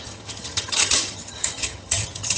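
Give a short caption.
Clear adhesive tape being pulled off its roll and pressed onto the glass of a mirror.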